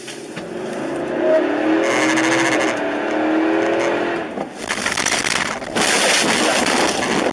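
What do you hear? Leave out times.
A car skidding and crashing: engine and tyre noise builds with a wavering squeal.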